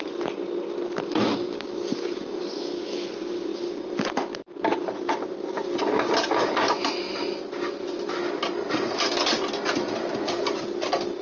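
Plastic clicks, taps and knocks of hands working a reverse-osmosis membrane housing and its plastic tubing as the tube is fitted back, with a sharp knock about one and a half seconds in and busier clusters of clicks in the middle and near the end, over a steady low hum.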